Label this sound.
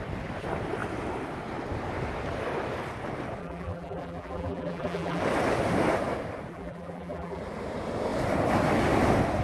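waves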